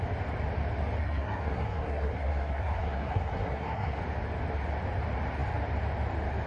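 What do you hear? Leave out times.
Steady deep rumble and hiss inside a running subway car.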